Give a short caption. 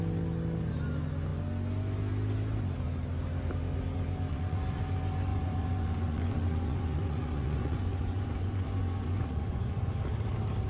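Side-by-side UTV engine running under way, heard from inside the vehicle.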